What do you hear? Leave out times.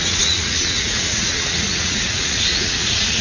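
Outdoor ambience: small birds chirp briefly and repeatedly over a steady high insect hiss and a low rumble.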